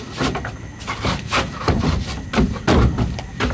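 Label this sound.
knocks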